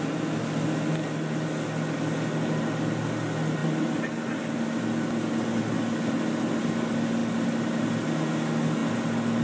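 Sanger V237 wakeboat's inboard engine running steadily under load at wakesurfing speed, with a constant rush of wind and water over it.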